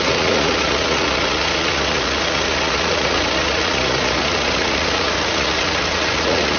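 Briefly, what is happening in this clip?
Steady hum of a vehicle engine idling.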